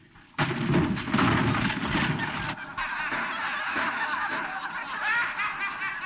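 A crowd laughing and snickering, breaking out suddenly about half a second in and carrying on as a dense, many-voiced laugh.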